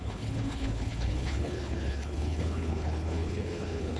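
Motor vehicle engines running: a deep low rumble that grows louder about half a second in, with an engine note rising in pitch.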